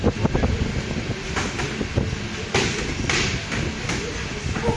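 Boxing sparring: a series of sharp slaps and thuds from gloved punches landing, with feet shuffling on the mat, over a steady background hum.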